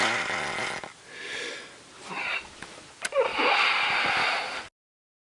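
A person's breathing close to the microphone, with a sharp click a little over three seconds in; the sound cuts off abruptly near the end.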